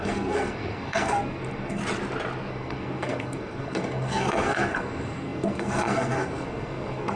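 A metal spoon scraping around a kadhai as it stirs a thin, watery masala gravy, with a few sharp clinks of the spoon against the pan, the loudest about a second in and about four and a half seconds in. A faint steady hum runs underneath.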